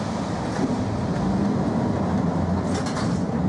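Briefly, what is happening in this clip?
Old two-axle tram running along street track, heard from inside the car: a steady rumble of wheels and running gear with scattered clicks and knocks.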